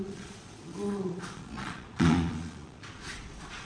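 Wrestlers grappling barefoot on a foam mat: one loud thump a little past halfway, with short bits of voice near the start and about a second in.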